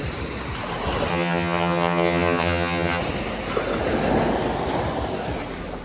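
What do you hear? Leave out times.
Small ocean waves breaking and washing up a sandy beach.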